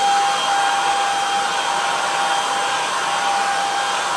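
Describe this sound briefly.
Greenote GSC50 cordless stick vacuum running steadily in handheld mode with a brush tool: a constant high motor whine over rushing airflow as it is drawn over a fabric settee, picking up dog hair.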